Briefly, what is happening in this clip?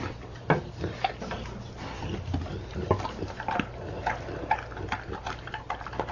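Pit bull mix dog chewing and tearing at a piece of raw pork skin: wet smacking and chewing with many sharp, irregular clicks of teeth.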